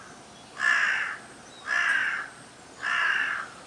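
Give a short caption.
A crow cawing.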